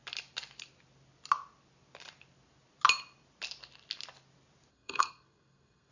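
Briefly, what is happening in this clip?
Ice cubes dropped one by one into a stemmed glass onto berry sauce.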